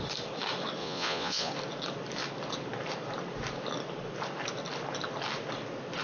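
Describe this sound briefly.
A person chewing a mouthful of collard green wrap, with irregular crunches and clicks of the leaf and mouth throughout.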